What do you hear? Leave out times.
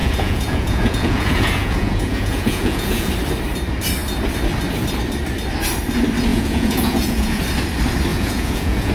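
Union Pacific manifest freight train's hopper cars and boxcars rolling past at close range: a steady low rumble, with the wheels clacking over the rail joints and the crossing and a few sharp metallic clanks. The grade crossing's bells ring throughout the activation.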